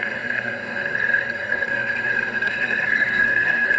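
A drill bit boring a pilot hole through a thick steel steering arm, making a steady high-pitched whine as it cuts.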